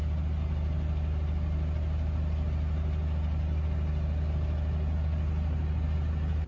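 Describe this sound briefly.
Tractor engine running steadily, heard inside the cab as a deep, even drone.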